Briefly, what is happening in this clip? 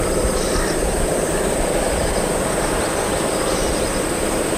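A crow cawing.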